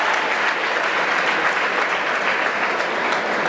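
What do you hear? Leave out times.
A large audience applauding steadily, a dense patter of many hands clapping.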